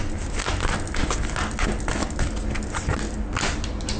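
Tarot cards being handled: a run of crisp snaps and rustles, about seven of them at uneven spacing, as cards are shuffled and pulled from the deck.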